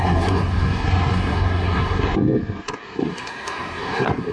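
Low steady hum of a stopped car, which drops away about two and a half seconds in, then a click and, a little after four seconds, a sharp thump of a car door shutting.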